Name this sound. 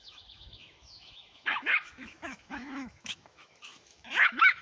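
dog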